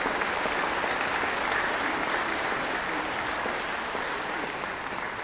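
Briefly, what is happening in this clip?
Concert hall audience applauding.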